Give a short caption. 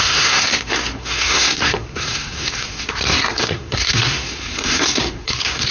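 Hands pressing and kneading slime.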